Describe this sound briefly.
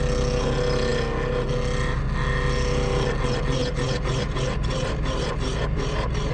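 Wood lathe spinning a black walnut and epoxy duck-call blank while a roughing gouge cuts it round: a steady scraping cut over the motor's hum.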